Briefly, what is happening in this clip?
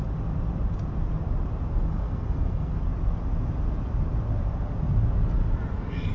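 Steady low engine and road rumble heard from inside a moving car.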